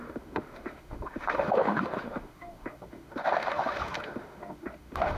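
A hooked fish thrashing at the water's surface beside a kayak while being landed: two splashing bursts, the first about one and a half seconds in and the second about two seconds later, with a few small clicks and drips between.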